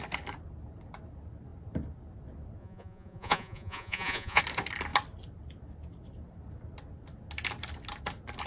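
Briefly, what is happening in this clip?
Toy packaging and small plastic toy pieces handled by hand: about four bursts of crinkling and clicking, with quiet gaps between them.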